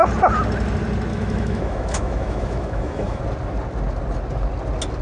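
Old pickup truck driving on a forest road, a steady low engine and road rumble. A short laugh comes right at the start.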